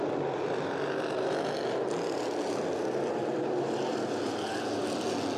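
Engines of a pack of hobby stock race cars running at speed around a dirt oval, a steady, loud combined engine noise.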